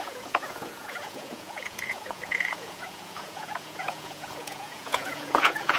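Vegetable broth simmering in a steel wok over a drum stove, with scattered small pops and clicks. A metal ladle clinks against the wok, and near the end a cluster of sharper metal clanks as the steel lid goes on.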